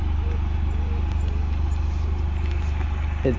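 Toyota GR Yaris's turbocharged three-cylinder engine running at low revs as the car pulls slowly away, a steady low drone.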